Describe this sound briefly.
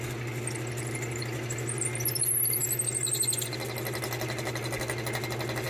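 Wood lathe motor running steadily while a long drill bit in the headstock chuck bores lengthwise into a hand-held wooden chair spindle.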